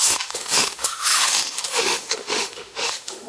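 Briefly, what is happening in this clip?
Close-up crunching of a crisp chocolate wafer.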